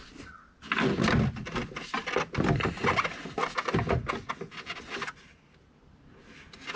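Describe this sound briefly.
Irregular plastic clicks, knocks and rattles of hands working at a truck's air intake, unplugging and pulling out the mass airflow sensor. The sounds come in busier clusters.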